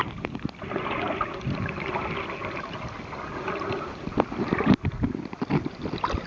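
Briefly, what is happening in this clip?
Muffled water noise picked up by a camera held underwater: a steady hiss with bubbling and many scattered knocks and clicks.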